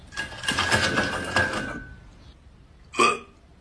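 Rubber chicken toy squawking as the dog mouths it: a long, hoarse screech of about two seconds that tails off, then a short second squawk near the end.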